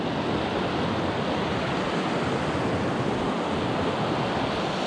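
Small mountain stream running high and fast after recent rain, whitewater rushing over rocks in a steady, unbroken rush. It starts after a split-second of silence.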